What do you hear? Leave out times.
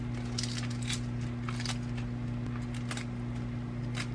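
Microwave oven running with a steady electrical hum, heating a cheese-topped patty to melt the cheese.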